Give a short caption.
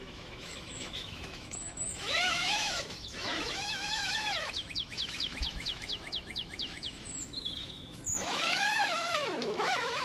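Wild birds calling in forest.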